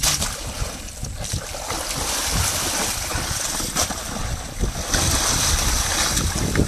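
Wind buffeting the microphone with a gusting low rumble, over water sloshing as a person wades and shifts a mud-filled sack in shallow muddy water. There are a few small clicks near the end.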